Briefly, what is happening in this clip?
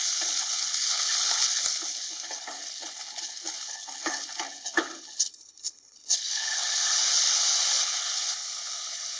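Tempering in hot oil in a pan.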